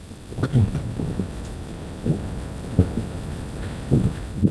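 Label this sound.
walking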